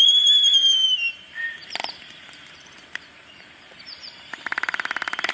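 Laysan albatrosses displaying: one long whistling call that rises and falls, then, after a single sharp click, a fast run of bill-clattering that lasts about two seconds near the end.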